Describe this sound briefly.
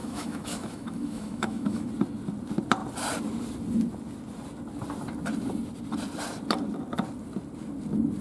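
Steel tire lever scraping and clinking against a tractor wheel's steel rim and rubber tire as it is pried in to break a rust-stuck bead: irregular short scrapes and sharp metallic clicks over a steady low hum.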